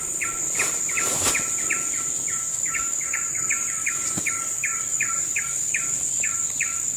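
Steady high-pitched insect drone with a fast, regular run of short falling chirps, about three a second.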